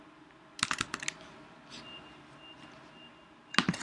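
Computer keyboard keys being pressed: a quick run of clicks about a second in and another couple of clicks near the end.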